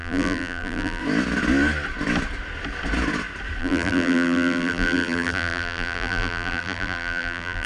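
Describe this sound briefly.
Dirt bike engine revving up and down over and over as the bike is ridden hard along a trail.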